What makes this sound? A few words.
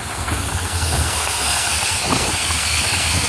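boat engine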